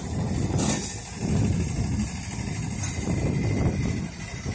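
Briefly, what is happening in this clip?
Train engine running with a loud, uneven low rumble.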